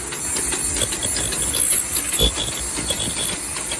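Automatic disposable face-mask making machine running: a rapid, irregular clatter of its moving parts over a steady high-pitched whine, with a heavier knock about two and a half seconds in.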